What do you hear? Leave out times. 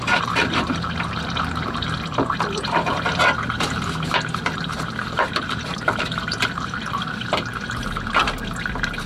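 Used engine oil pouring from the drain-plug hole into a drain pan during an oil change: a steady splashing stream, with scattered sharp clicks and knocks.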